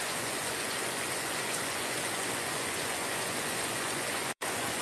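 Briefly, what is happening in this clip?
Heavy tropical rain pouring down steadily, a dense even hiss of drops on grass, ground and running surface water.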